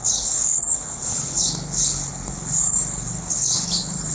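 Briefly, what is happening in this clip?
Small birds chirping: a quick, irregular series of short, high chirps, some sliding in pitch.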